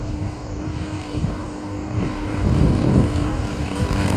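Engine and propeller of a Hangar 9 Spitfire radio-controlled model plane droning steadily in flight, louder about halfway through as it passes overhead.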